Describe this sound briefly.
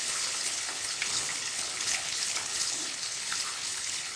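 Crushed garlic frying in hot oil with mustard seeds and curry leaves in a clay pot, a steady sizzle with small crackles, stirred with a wooden spatula.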